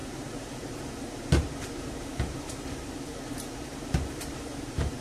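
Cooked potato and onion being mashed in a plastic bowl with a potato masher, the masher knocking against the bowl about five times at uneven intervals, loudest about one and a half seconds in, over the steady hum of a kitchen extractor fan.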